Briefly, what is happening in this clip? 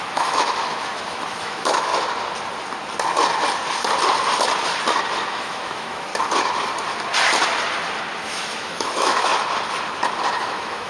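Tennis balls struck by rackets and bouncing on the court.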